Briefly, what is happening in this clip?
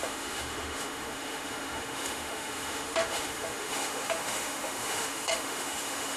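Tomato puree sizzling in a stainless steel frying pan as a spatula stirs it.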